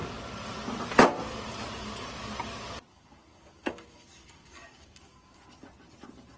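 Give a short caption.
Scattered clicks and knocks of a screwdriver and small metal parts while a rusty fog machine is taken apart: pieces set down in a plastic tray and a screwdriver working screws in the rusted steel casing.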